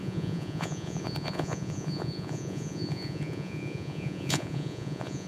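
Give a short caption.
A small solar pond pump motor hums steadily, with scattered sharp plastic clicks and knocks as its casing is handled and fitted back together. A small bird chirps over it in repeated short pairs of high notes.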